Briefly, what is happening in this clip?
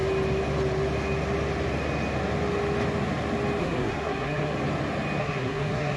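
Hidromek HMK 102S Supra backhoe loader's diesel engine running steadily as the machine levels sand with its front bucket.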